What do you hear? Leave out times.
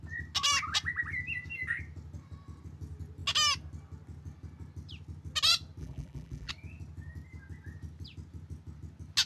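Black drongo calling: a string of short, sharp, loud notes at irregular intervals.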